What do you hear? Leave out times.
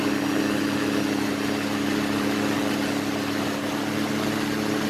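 Quicksilver ultralight's engine and propeller running steadily in flight, heard from on board.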